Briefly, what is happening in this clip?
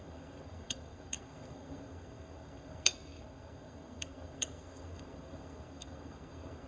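Metal fork clicking against a plate as it picks up pasta.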